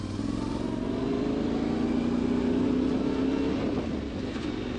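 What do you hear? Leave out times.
Adventure motorcycle engine pulling away along a gravel dirt track.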